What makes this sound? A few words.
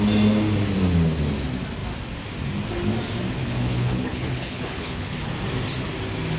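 road traffic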